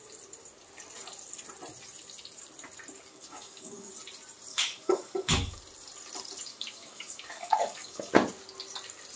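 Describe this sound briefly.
Whole spices frying in hot oil in a steel pot: a faint sizzle broken by scattered sharp pops and clicks.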